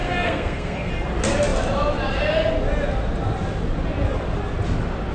ISBT Bus Station, Delhi
Station before I took my bus to Mcleod Ganj. Insanity of crowds and confusion.
New Delhi, Delhi, India, 25 July 2011